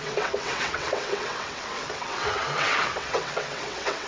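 A whiteboard being wiped clean: a rubbing swish about two and a half seconds in, among scattered light clicks and knocks against the board.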